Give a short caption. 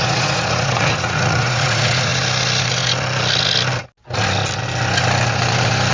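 Scroll saw running and cutting thin walnut: a steady motor hum under the even rasp of the blade in the wood.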